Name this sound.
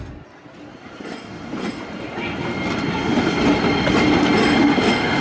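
train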